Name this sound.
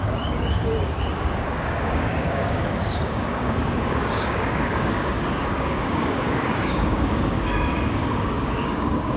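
tram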